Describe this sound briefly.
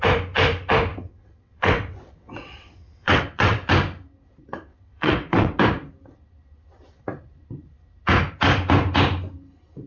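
Hammer blows on a bar held against an ATV's front brake drum.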